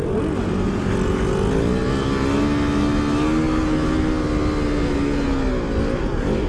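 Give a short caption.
2015 KTM RC 390's single-cylinder four-stroke engine revving under riding load.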